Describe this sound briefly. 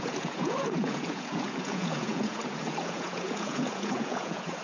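Shallow river riffle rushing and gurgling around an inflatable boat drifting through it.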